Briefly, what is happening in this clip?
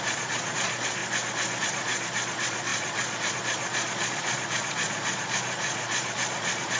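Small model steam mill engine running steadily, giving a quick, even train of exhaust puffs with each stroke of its piston.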